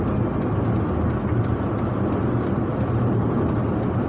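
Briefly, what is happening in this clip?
Steady engine and tyre-on-road rumble of a car cruising on a highway, heard from inside the cabin.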